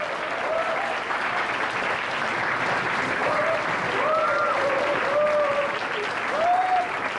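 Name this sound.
audience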